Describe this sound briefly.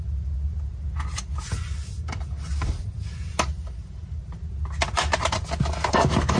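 Handling noise from a Sony Discman D-J50 portable CD player being held and turned over in the hands: fingers rubbing and scraping on its case.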